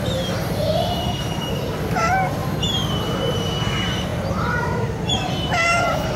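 Several short animal calls, the loudest near the end, and a long, even, high whistle-like call in the middle, over a steady low hum.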